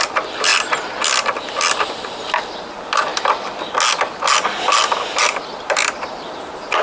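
Socket ratchet wrench clicking in short strokes, about two a second, as bolts are tightened. One sharp knock about seven seconds in.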